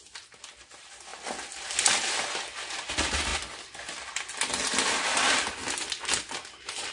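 Vacuum-sealed plastic bag crinkling and crackling as it is handled and opened. It starts about a second in.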